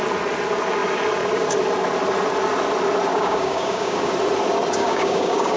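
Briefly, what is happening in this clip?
Bernese Oberland Railway ABeh 4/4 electric railcar standing at the platform, its on-board equipment giving a steady hum with a held tone.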